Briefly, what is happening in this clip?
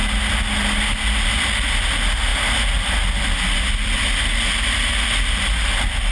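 Toyota RAV4's turbocharged 3S-GTE engine running hard at speed, faint under a steady wind rumble on the microphone and a loud hiss of tyres spraying water and slush off the ice.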